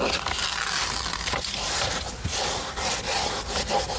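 Hands rubbing and scraping a velcro mounting strip firmly into place on a car's trunk trim, with a couple of light knocks.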